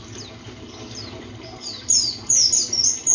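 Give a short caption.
Pleci buxtoni white-eye singing.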